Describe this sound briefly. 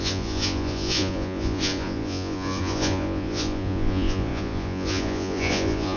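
Knife cutting into a watermelon: a series of sharp, irregular clicks and taps as the blade goes through the rind and flesh.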